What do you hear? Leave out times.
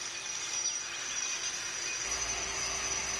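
Construction machinery running steadily.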